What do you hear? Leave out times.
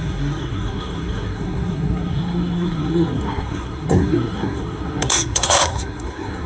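Steel pedicure tools clinking.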